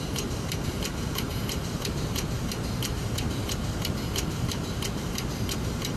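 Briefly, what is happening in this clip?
Brass mechanical clock movement ticking, with quick, evenly spaced ticks from its escapement that keep the same steady beat throughout.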